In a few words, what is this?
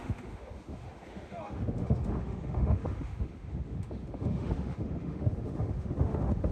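wind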